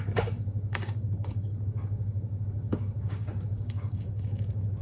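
Spatula scraping and knocking against a stainless steel pot of sesame seed mixture, several sharp clicks in the first three seconds, then softer rustling as a hand works the mixture, over a steady low hum.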